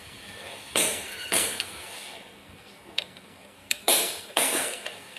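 Metal tools clanking against metal: four loud metallic knocks with short ringing tails, two about a second apart near the start and two more in quick succession past the middle, with a few lighter clinks between, during work on the timing gears of a four-cylinder Perkins diesel.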